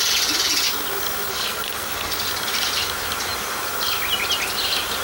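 Outdoor field ambience: a steady insect buzz, with a few short bird chirps from about three and a half seconds in.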